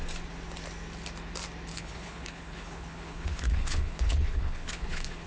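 Light plastic clicks and taps, with a cluster of dull knocks a little past the middle, from handling small ink and spray bottles on the worktable while ink is dropped into a spray bottle.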